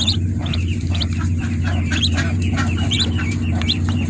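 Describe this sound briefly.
Newly hatched ducklings peeping: many short, high chirps in quick, irregular succession, over a steady low hum.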